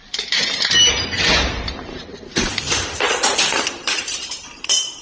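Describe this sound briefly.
Metal tractor air-filter parts, cast spoked rings and short metal sleeves, clinking and clattering against each other as they are handled and sorted, with many quick knocks and a few heavier clanks.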